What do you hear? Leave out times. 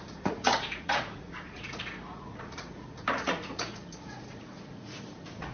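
Crinkly plastic packaging rustling and crackling in short, sharp bursts.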